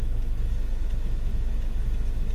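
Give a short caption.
Steady low rumble of a stopped car's idling engine heard from inside the cabin.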